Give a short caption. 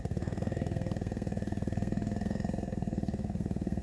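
Motorcycle engine running at low revs, with an even firing pulse throughout.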